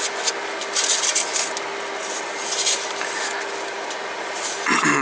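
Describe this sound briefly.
Plastic model kit parts sealed in clear plastic bags being handled, giving soft crinkles and light clicks.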